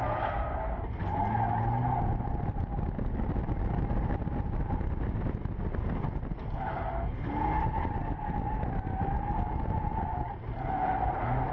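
Turbocharged Mazda Miata being drifted: the tyres squeal in several long stretches of a few seconds each with short breaks between, while the engine revs rise and fall underneath. Heard from inside the open cockpit.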